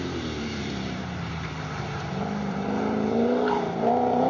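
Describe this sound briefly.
Holden VT SS Commodore's V8 engine revving up and falling back again and again as the car is driven hard through a motorkhana course, with some tyre squeal.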